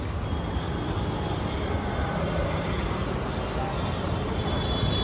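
Busy city road traffic: a steady rumble of motorcycles, cars and auto-rickshaws passing close by.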